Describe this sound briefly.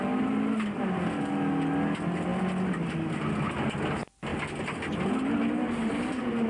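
Rally car engine heard from inside the cabin at stage pace on a gravel road, its pitch climbing and dropping again and again with each gear change and lift.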